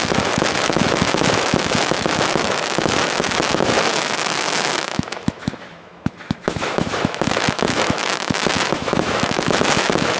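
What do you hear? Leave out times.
Fireworks4All Brotherhood (GF182525-JD) firework firing shot after shot in quick succession, each burst breaking into dense crackling.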